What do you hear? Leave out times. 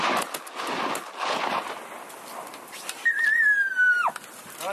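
Gusty wind rushing over the microphone.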